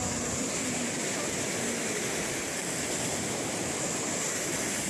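Lake Ontario surf: waves breaking on a sandy shore and against boulders, a steady wash.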